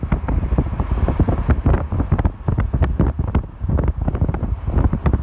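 Wind buffeting the microphone in loud, uneven gusts, a rumbling low noise that rises and falls every fraction of a second.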